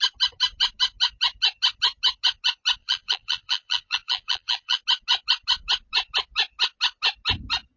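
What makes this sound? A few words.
kestrel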